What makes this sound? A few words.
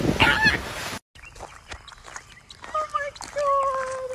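raccoon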